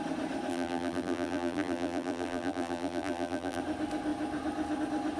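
Half-horsepower electric air compressor running steadily, a low pulsing motor-and-pump hum. It is the compressor refilling its tank on its own after the pressure fell below its 60 PSI cut-in.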